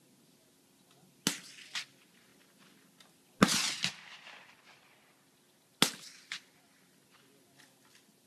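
Gunshots at a rifle range: four sharp reports about two seconds apart, the loudest a little under three and a half seconds in with a long echo. Most are followed by a fainter crack about half a second later.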